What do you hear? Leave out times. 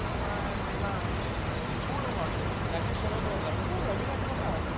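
Road traffic at a city intersection: a steady low rumble of motor vehicles, with five brief, sharp hisses or clicks spread through it.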